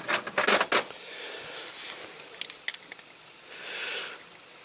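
A quick run of sharp metal clicks and taps in the first second, then soft rustling, as pliers and small diecast metal parts are handled.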